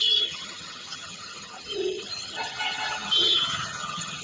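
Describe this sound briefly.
People talking.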